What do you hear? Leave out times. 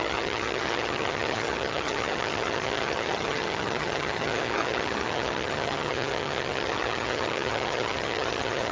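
Water from a backyard pondless waterfall, spilling and splashing steadily over stone ledges into a rocky stream bed.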